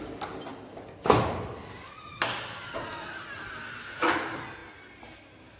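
Metal sliding bolt on a wooden door drawn back and the door opened: a series of sharp metallic clanks and knocks with some scraping between them, the loudest just over a second in.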